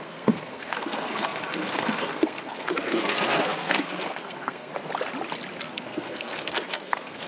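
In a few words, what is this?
kayak paddle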